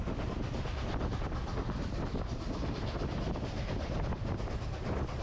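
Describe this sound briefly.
A train running along the rails, a steady noise that goes on without a break.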